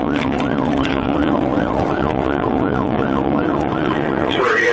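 Police car siren in yelp mode, rising and falling about two to three times a second over the patrol car's engine and road noise. About four and a half seconds in it switches to a faster, louder warble.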